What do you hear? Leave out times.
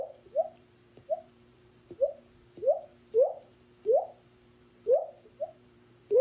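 A man making water-drop sounds with his mouth.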